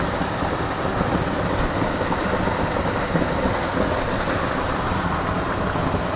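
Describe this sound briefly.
Steady rushing background noise, even in level throughout, with no distinct sound events.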